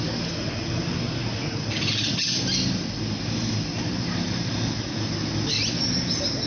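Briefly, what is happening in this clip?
Saffron finches giving short, high chirps now and then.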